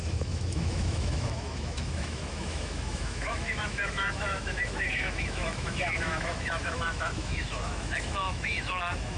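Steady low rumble of a boat's engine with some wind on the microphone, and people's voices talking from about three and a half seconds in until near the end. A brief knock just before the end.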